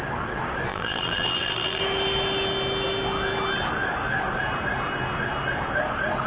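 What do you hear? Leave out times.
Fire engine siren sounding a fast yelp, a rapid string of short rising wails, with two held steady tones cutting in.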